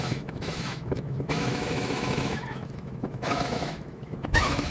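Phillips screwdriver backing screws out of the plastic front panel of a Suzuki Skydrive 125 scooter: several short bursts of scratchy, clicking noise with brief pauses between.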